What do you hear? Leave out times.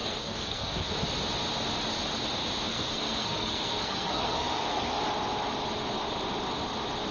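Large belt-conveyor drive running: electric motor, MagnaDrive magnetic coupling and gearbox make a loud, steady mechanical noise.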